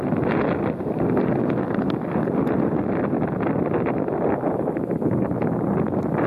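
Steady wind noise buffeting the microphone outdoors, an even rushing with no distinct events.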